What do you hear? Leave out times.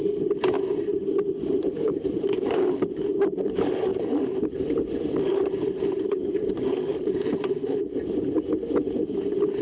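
Fireball racing dinghy planing fast through waves: a loud, steady, muffled rush of water and wind along the hull, broken by frequent sharp slaps and splashes of spray.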